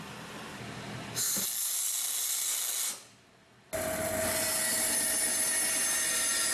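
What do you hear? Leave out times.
Handling knocks on a steel bench.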